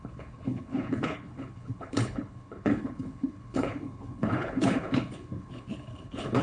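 Threaded rods being forced by hand through the holes of a 3D-printed stock: irregular scraping, clicks and knocks, coming thicker toward the end.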